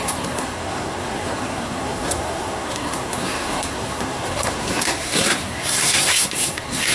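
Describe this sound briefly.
A bunch of hex keys jangling, with irregular metallic clicks and clinks against a new Lexx motorcycle muffler and its mounting brackets as it is bolted into place.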